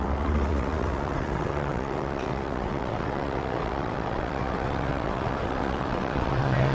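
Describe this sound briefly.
Busy old-town street ambience: a steady mix of passers-by talking and traffic going by.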